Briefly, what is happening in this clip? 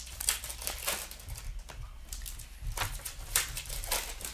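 Upper Deck hockey trading cards being handled and flipped through by hand: irregular dry flicks, slaps and rustles of card stock against card.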